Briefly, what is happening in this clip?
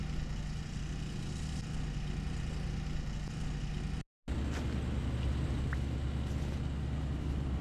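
Pickup truck engines idling, a steady low hum.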